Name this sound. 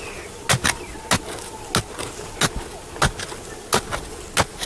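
tool on rock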